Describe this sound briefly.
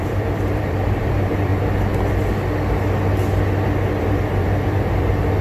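Steady mechanical hum with a low drone and an even hiss throughout. A drawing compass swings an arc on paper, its lead giving a couple of faint scratches.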